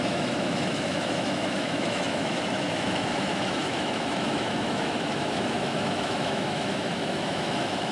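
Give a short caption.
Case 600 self-propelled combine running steadily while harvesting, its engine and machinery working together.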